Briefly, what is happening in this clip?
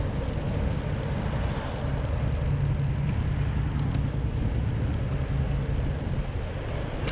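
Steady rumble of passing road traffic and wind on a GoPro's microphone while riding a bicycle along a busy road.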